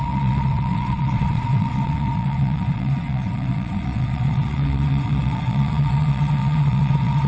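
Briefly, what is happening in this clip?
Ultralight trike's pusher engine and propeller running steadily at low power on the landing approach.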